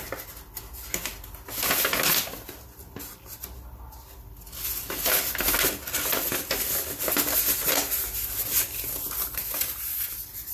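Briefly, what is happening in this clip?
Paper sheets being unfolded, folded and handled, giving crisp rustling and crinkling in irregular bursts.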